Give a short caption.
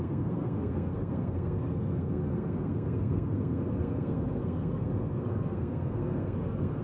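Loud, steady road noise of a moving car, heard from inside the cabin.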